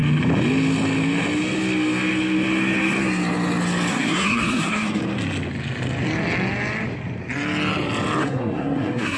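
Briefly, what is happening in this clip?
An engine idles steadily.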